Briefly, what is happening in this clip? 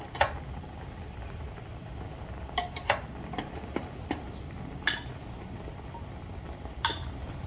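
Chopsticks clinking against a stainless steel pot and bowl while noodles are lifted from one to the other: about eight sharp, irregular clinks.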